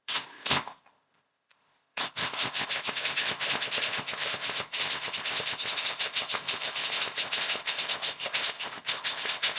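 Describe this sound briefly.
Olympia SGE 35 electric typewriter. For about the first two-thirds come scattered single clicks and clunks as paper is fed in and the carriage is set.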